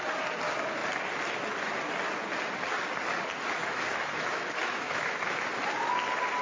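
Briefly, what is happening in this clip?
A large crowd applauding steadily, a dense patter of many hands clapping.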